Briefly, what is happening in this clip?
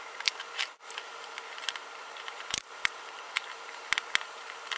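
Small metal hand tools and a machined aluminium adapter clicking and clinking as they are handled on a workbench: irregular sharp clicks, some in quick clusters, over a faint steady hum.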